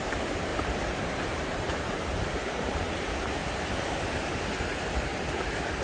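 Steady rushing of a mountain stream flowing over rocks, an even noise that holds at one level throughout.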